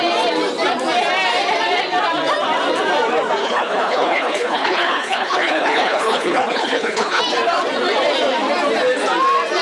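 Crowd chatter: many people talking at once in a steady hubbub of overlapping conversations.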